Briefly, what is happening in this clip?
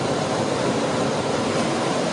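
Hot oil sizzling steadily as bread slices deep-fry in a large kadai and are lifted out with a slotted spoon.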